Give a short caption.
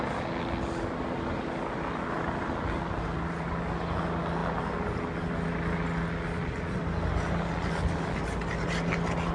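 Helicopter circling overhead, its rotor and engine making a steady drone with a low hum.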